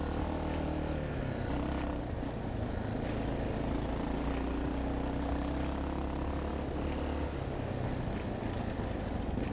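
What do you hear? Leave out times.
Single-cylinder four-stroke engine of a 1987 Yamaha XT600 trail motorcycle running under way on a dirt track.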